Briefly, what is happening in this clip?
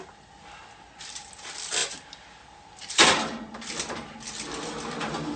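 A foil-lined metal baking pan slides onto a metal oven rack.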